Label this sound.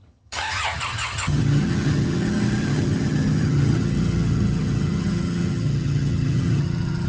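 motorcycle engine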